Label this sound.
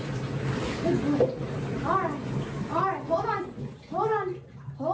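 running water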